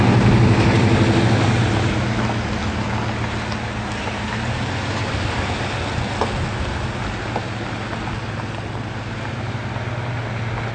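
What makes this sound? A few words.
engine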